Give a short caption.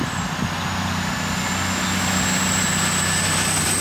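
Diesel multiple-unit passenger train running through the station.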